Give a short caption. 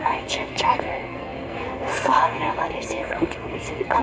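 A person whispering, in short broken phrases.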